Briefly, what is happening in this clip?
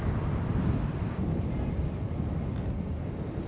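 Wind buffeting the microphone over a steady low rumble.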